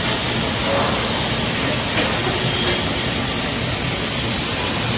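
CNC plasma cutting torch of a Ficep Tipo C25 plate processing centre cutting through metal plate: a steady hiss.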